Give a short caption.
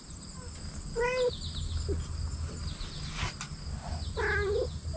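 Kittens meowing.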